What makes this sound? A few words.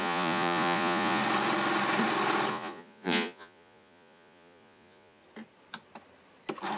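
sewing machine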